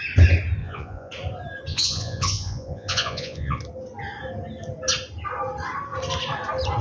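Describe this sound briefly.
Several birds chirping and calling over one another, many short high calls and quick trills with hardly a break.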